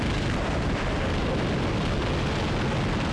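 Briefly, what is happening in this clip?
Racing kart engines running on track, their engine note rising and falling with speed, with some wind noise on the microphone.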